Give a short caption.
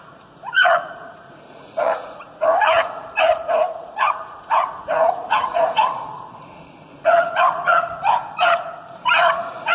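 Rabbit-hunting hounds barking on the chase.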